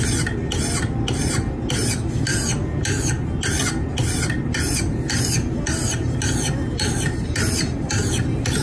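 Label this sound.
sharpening stone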